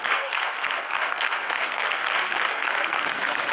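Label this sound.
applause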